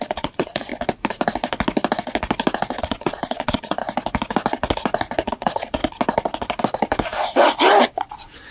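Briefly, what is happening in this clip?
Gemstone bead bracelets handled close to the microphone, the beads clicking and clacking against each other in quick rattling runs.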